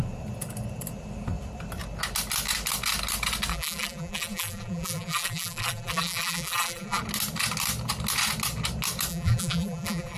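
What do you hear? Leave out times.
Rubik's Clock being turned quickly by hand: its dials make fast runs of small ratcheting clicks in two long stretches. These are broken by a few single louder knocks.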